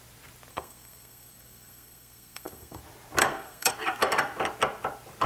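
Metal clinks of a wrench working the screw of a roller-chain breaker clamped in a bench vise, pressing a pin out of a #35 chain link: one click about half a second in, then a quick run of sharp clinks in the second half.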